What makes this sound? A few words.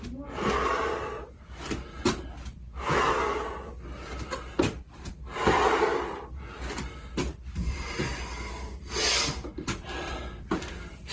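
breathing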